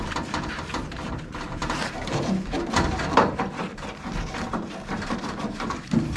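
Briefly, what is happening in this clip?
Screwdriver backing out screws inside a stainless-steel range hood, with small clicks, taps and rustling of gloved hands and wires against the sheet metal.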